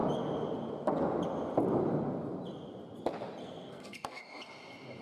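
A leather pelota ball in a bare-hand (main nue) rally, struck by hand and hitting the walls of an indoor fronton court. About five sharp smacks ring out over the few seconds, each leaving a hall echo, with short high squeaks of sneakers on the court floor between them.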